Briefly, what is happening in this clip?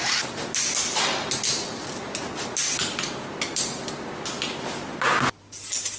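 Cordless drill/driver running in bolts on a Subaru boxer cylinder head with its camshafts in place.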